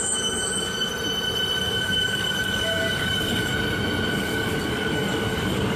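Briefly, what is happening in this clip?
Siemens Nexas electric multiple unit at the platform, giving off a steady whine of several tones from its electrical equipment over a low rumble.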